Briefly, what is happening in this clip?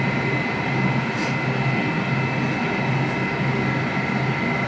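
Moscow Metro train standing at the platform with its doors open, its onboard equipment running: a steady high whine over an even, pulsing low hum.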